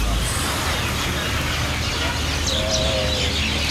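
Outdoor street ambience: a steady rumble of traffic with birds chirping faintly, and a short wavering tone about three seconds in.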